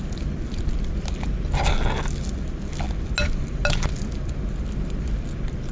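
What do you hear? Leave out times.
Metal spoon stirring a thick mashed fermented-cassava (tape) filling in a glass bowl.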